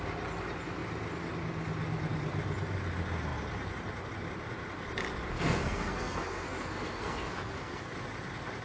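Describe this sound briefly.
Heavy diesel machinery running steadily.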